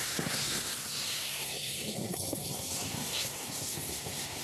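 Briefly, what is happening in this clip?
Water spraying hard onto a car's dirty bodywork, a steady hiss with small splatters, washing off caked dirt, mud and dust.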